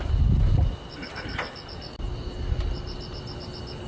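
Crickets chirping: repeated trills of quick high pulses, each about a second long and about two seconds apart, over a steady high insect tone. A brief low rumble comes in the first second.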